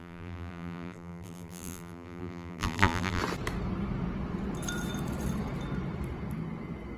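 Chopped green onion and shredded cheese dropping into a ceramic bowl: scattered light taps at first, then a louder cluster of taps and rustling about three seconds in, settling into soft rustle.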